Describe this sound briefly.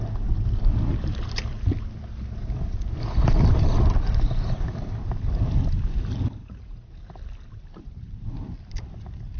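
Wind rumbling on the microphone aboard a small kayak at sea, with water lapping and small clicks and knocks of gear being handled.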